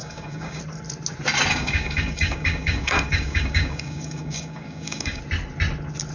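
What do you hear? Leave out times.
Fingers pressing a domed crystal out of a stainless steel Seiko 6139 watch case: small scrapes and ticks.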